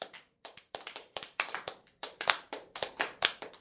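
A rapid, uneven run of sharp taps, about six a second, with a couple of short breaks.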